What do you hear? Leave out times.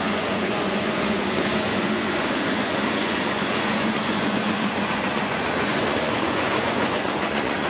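Freight cars of a long mixed freight train rolling past: a steady rumble of steel wheels on the rails, with no horn and no locomotive heard.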